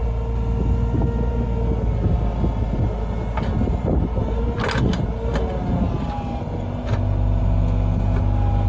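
John Deere 35G compact excavator's diesel engine running under the hydraulics while the bucket digs a test hole in soil, with a whine that shifts in pitch as the arm moves. Several sharp clanks come through, the loudest about halfway in, and the engine grows louder near the end.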